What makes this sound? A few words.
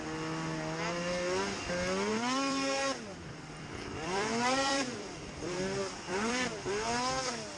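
snowmobile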